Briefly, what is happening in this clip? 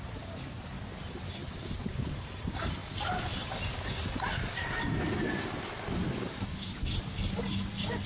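Outdoor ambience of scattered bird calls, with a small high chirp repeating steadily throughout.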